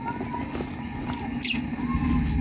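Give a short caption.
Newly hatched budgerigar chicks peeping in the nest box: thin, high squeaks several times over.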